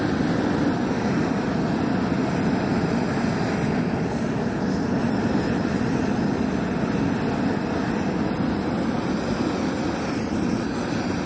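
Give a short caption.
Handheld propane weed-burner torch burning steadily, a continuous even rushing noise with no break.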